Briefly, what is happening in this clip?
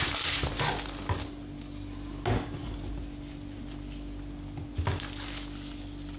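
Almazan kitchen cleaver chopping through a block of paper onto a wooden cutting board.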